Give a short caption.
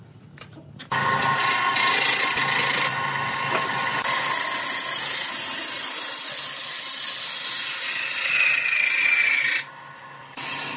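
Wood lathe spinning a log blank while a hand-held turning tool cuts into it, tearing off shavings: a steady scraping cut over the hum of the lathe's electric motor.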